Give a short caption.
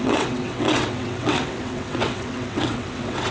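A person chewing crunchy raw food with the mouth closed.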